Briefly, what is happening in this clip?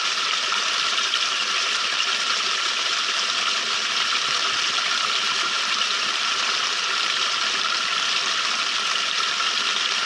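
Stormwater gushing and splashing through a street storm drain grate, a steady rushing hiss of water.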